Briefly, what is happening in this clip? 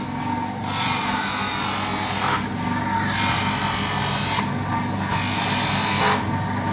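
Manual lens edger grinding a spectacle lens by hand.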